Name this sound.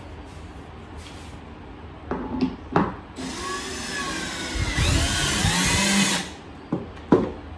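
cordless drill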